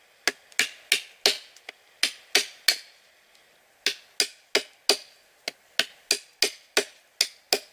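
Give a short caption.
Hatchet chopping into a wooden pole.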